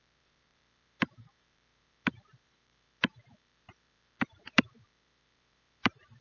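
Sharp single clicks, about one a second with a pair close together midway, each followed by a softer tick just after, from clicking at the computer while drawing lines in a sketch app.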